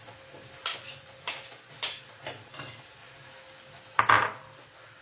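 A steel spoon clinking against a nonstick kadai while the curry is stirred: several light clinks in the first three seconds, then a louder clatter of metal on metal a little after four seconds.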